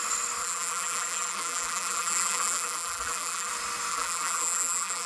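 A bandsaw running and cutting a circle out of a plywood blank: a steady hiss of the blade in the wood over a faint steady tone.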